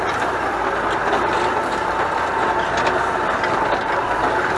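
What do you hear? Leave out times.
Pronar MTZ-82A tractor's four-cylinder diesel engine running steadily as the tractor drives, heard from inside the cab, with a few sharp knocks and rattles from the cab and equipment.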